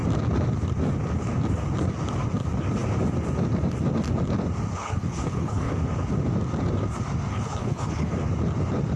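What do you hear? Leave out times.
Passenger train running at speed, heard from an open door: a steady low rumble of the wheels on the rails mixed with heavy wind buffeting the microphone, and a faint steady whine.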